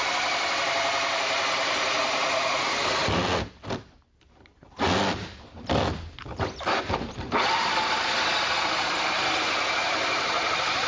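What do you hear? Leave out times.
Cordless drill spinning a 4-inch hole saw through a fiberglass boat panel.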